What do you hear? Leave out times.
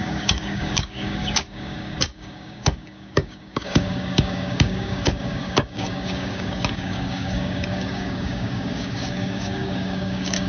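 A large knife cutting through the fins and flesh of a big singhara catfish on a wooden chopping stump, with repeated sharp knocks of the blade against the wood and scraping.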